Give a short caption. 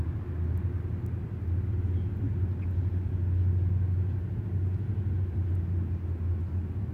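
Steady low background rumble, like distant traffic or machinery.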